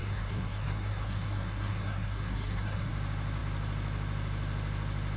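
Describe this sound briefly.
Boart Longyear DB100 crawler drilling rig's engine running steadily, powering the hydraulics as the drill mast is swung upright.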